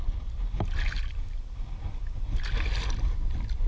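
Shallow water splashing and sloshing as a hand-held bass is lowered into the water and released, in two bursts about one second and three seconds in, with a sharp click just before the first. A steady low rumble runs underneath.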